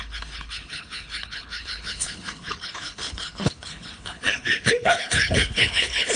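Snickering laughter: quick giggles repeating several times a second, with a single sharp thump about three and a half seconds in.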